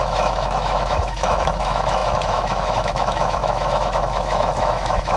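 Keurig K-Express coffee maker's pump running steadily, dispensing hot water into a plastic measuring cup during its first cleansing brew.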